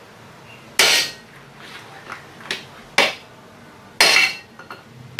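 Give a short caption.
Hammer striking a steel punch held against a jackshaft bearing's inner race under a tensioned puller.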